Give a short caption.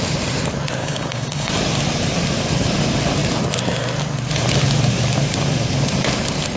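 Freshwater snails roasting in their shells on glowing wood embers.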